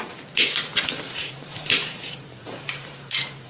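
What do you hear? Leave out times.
A metal fork and metal slotted tongs clink and scrape against a ceramic plate while pulling boiled chicken meat off the bones.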